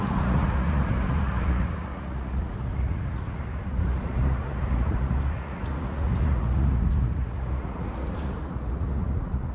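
Road traffic noise on a city street: a steady rumble of vehicles, a little louder in the first couple of seconds.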